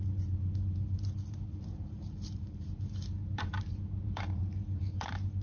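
Hands working a strawberry plant's roots free of a plastic hydroponic net pot: a few sharp clicks and crackles in the second half, the loudest near the end, over a low steady hum.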